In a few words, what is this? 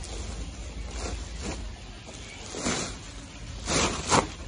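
sack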